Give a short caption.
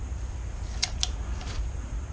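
Click-type torque wrench clicking as cam phaser lockout bolts are tightened to 145 inch-pounds.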